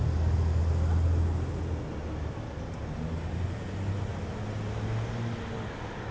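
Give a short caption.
Road traffic on a busy city street: engines of passing vehicles running.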